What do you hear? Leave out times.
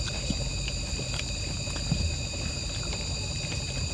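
Crickets trilling steadily at several high pitches, with a few faint clicks and taps.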